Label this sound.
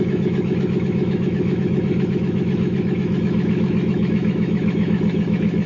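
truck engine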